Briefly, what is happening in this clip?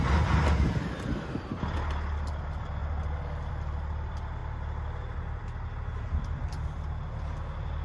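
DAF XF105's Paccar MX 460 hp diesel engine idling steadily, heard from inside the cab.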